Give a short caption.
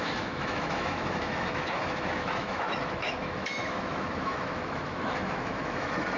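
Freight train cars rolling past at close range: a steady rumble and rattle of steel wheels on the rails.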